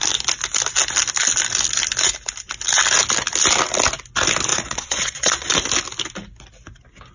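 Foil wrapper of a trading-card pack being torn open and crumpled by hand, a dense run of crinkling that stops about six and a half seconds in.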